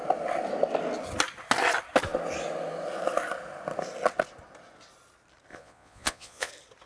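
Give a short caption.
Skateboard wheels rolling on a concrete skatepark surface, a steady rumble broken by sharp clacks of the board against the concrete.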